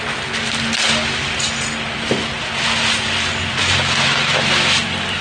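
Plastic packaging being handled and rustled, with one sharp crinkle a little over half a second in and a smaller one about halfway through, over a steady low hum.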